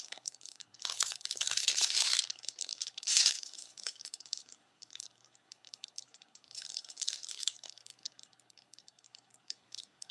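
Clear plastic packaging crinkling in several bursts as a squishy foam donut toy is squeezed through its bag, with quieter pauses between squeezes.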